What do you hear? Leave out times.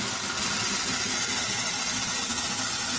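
Merkur metal construction-set model of one engine cylinder running: a steady, dense whirring clatter from its spinning crankshaft, flywheels and valve gear.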